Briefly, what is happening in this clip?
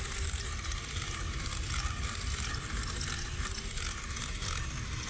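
Small electric blower pushing air through a long nozzle onto burning charcoal under a grill: a steady rush of air with a low rumble and a faint motor hum, and fine crackling from the fanned coals.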